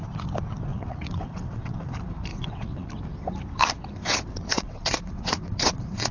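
Close-miked chewing of raw, crisp green vegetable: a loud run of sharp crunches, about three a second, starting about halfway through, after a few faint clicks.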